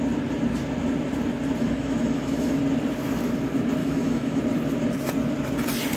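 Steady low hum with an even background noise, no distinct events.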